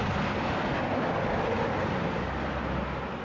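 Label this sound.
vehicle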